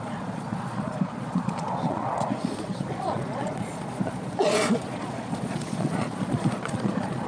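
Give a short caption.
Pony's hoofbeats cantering on a sand arena surface, a light, irregular patter.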